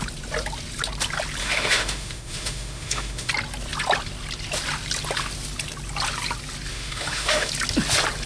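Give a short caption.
Scattered small splashes and trickles of water from a person wading and working in a flooded, muddy rice paddy, over a low steady hum.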